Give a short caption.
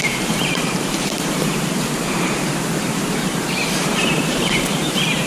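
Hand digger chopping and prying a plug of lawn soil.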